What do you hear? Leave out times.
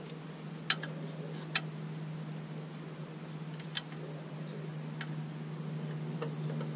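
Scattered sharp metallic clicks and taps from a ratchet on a long extension being worked on a Rover 75 front brake caliper's guide pin bolt.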